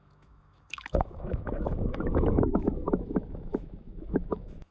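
River water splashing and gurgling around a camera dipped underwater as a perch is released, with a knock about half a second in followed by dense small splashes and clicks. It cuts off abruptly near the end.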